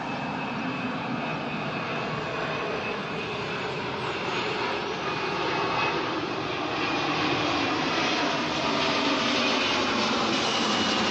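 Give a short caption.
An Airbus A330neo's Rolls-Royce Trent 7000 turbofans on final approach.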